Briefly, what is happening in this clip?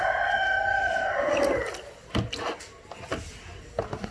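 A rooster crowing.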